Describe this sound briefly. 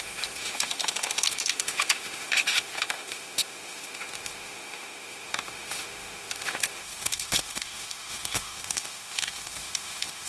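Clear plastic cling wrap crinkling and crackling as it is pulled off the roll, stretched and smoothed over an exercise ball.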